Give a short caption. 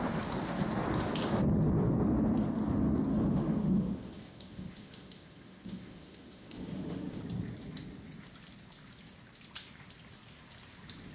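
Rolling thunder over steady rain.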